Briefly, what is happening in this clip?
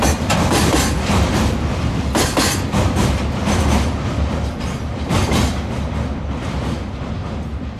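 Freight train of container and tank wagons passing close by, its wheels clacking over the rail joints in quick, irregular clicks over a low rumble.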